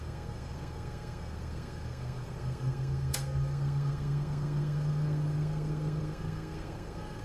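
Champion 3400-watt dual-fuel portable generator engine running with a steady low hum, its pitch rising slightly partway through, with one sharp click about three seconds in.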